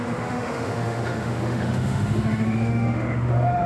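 Engine of a large SUV driving slowly past close by, a steady low drone that grows louder over the second half, with onlookers' voices calling out over it.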